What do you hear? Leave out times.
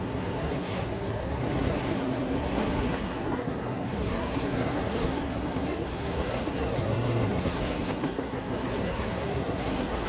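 Double-stack container freight train passing close, its steel wheels rumbling steadily over the rails with scattered clacks as the well cars roll by.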